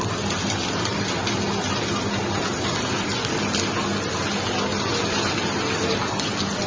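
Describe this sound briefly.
Hot oil sizzling steadily around potato donuts deep-frying in a pan, with scattered small crackles.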